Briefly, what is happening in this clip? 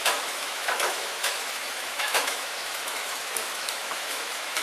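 Steady rain on a glass window: an even hiss with irregular sharper drops tapping through it.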